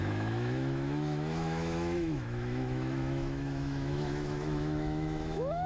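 Single-cylinder-sounding motorcycle engine pulling hard through the gears, its revs climbing steadily and then dropping at an upshift about two and a half seconds in and again near the end.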